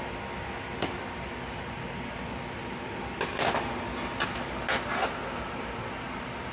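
A kitchen knife and spoon clacking against a metal baking sheet while an acorn squash is cut and handled. There is a single click about half a second in, then a quick cluster of sharp clacks around the middle, the loudest, and a few more soon after, over a faint steady room hum.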